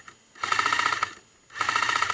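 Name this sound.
airsoft gun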